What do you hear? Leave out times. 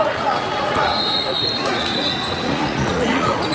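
Youth basketball game in a gym: a ball dribbling on the hardwood under steady background chatter and calls from players and spectators. A referee's whistle blows briefly a few times.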